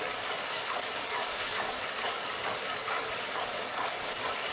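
Ground onion, green chilli, ginger, garlic and coconut paste sizzling steadily as it fries in hot mustard oil in a metal pan on a flame just turned up high, with a metal spatula stirring through it.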